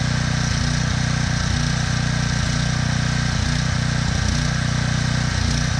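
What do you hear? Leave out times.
Troy-Bilt 8000-watt generator's 15 hp Briggs & Stratton engine running steadily with its fuel shut off, burning the last of the gas out of the carburetor.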